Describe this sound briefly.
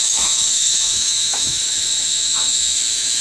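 Small remote-control toy helicopter flying, its electric motor and spinning rotors making a steady high-pitched whine that wavers slightly in pitch, with a few light knocks along the way.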